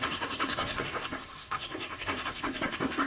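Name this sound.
scratch card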